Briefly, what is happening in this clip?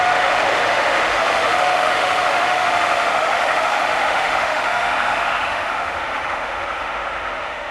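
MTZ-80 tractor's four-cylinder diesel engine running while its front loader carries and lifts a round hay bale.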